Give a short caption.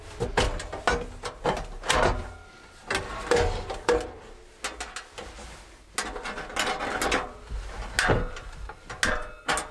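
Irregular knocks, clicks and rubbing from things being handled, some of them wooden-sounding.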